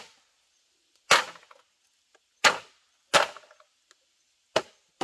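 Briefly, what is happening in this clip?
Machete chopping green bamboo.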